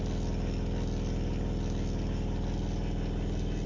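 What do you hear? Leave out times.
Model traction steam engine running on compressed air, turning a flat belt that drives an unloaded jack shaft: a steady mechanical running sound with several held tones.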